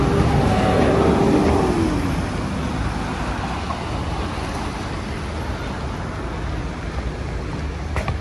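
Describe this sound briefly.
A motor vehicle passes close by over a steady hum of town traffic.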